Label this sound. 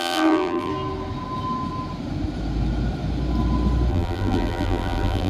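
train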